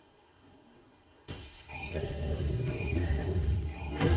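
Train noise heard from aboard a Tokyo Metro 10000 series carriage: after a quiet start, a sudden loud rush with a deep rumble sets in, lasts about three seconds and ends in a sharp thump before fading.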